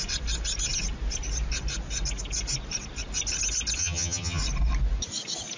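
Eurasian blue tit nestlings inside a wooden nest box, a rapid stream of thin, high-pitched calls and rustling over a low rumble. About four and a half seconds in, the rumble cuts off and lighter outdoor bird chirps take over.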